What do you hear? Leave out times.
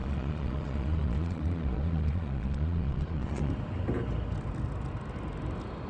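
City bus under way, its engine and road noise heard from on board as a steady rumble.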